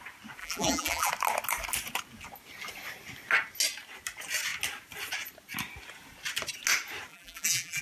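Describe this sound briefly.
Two dogs, an Australian cattle dog and a pit bull, being hand-fed rice from a metal spoon.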